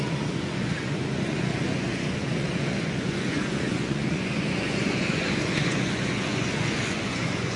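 Steady low rumble of outdoor background noise, even throughout, with no distinct calls or knocks.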